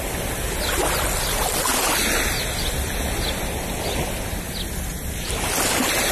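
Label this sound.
sea waves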